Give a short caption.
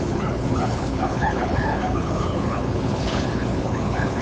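Steady low drone of a general cargo ship's diesel engine running at slow manoeuvring speed, heard from on deck.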